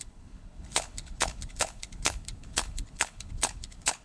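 CO2 gas-blowback airsoft Desert Eagle pistol cycling shot after shot, sharp snaps about two a second, as its CO2 cartridge runs out of gas.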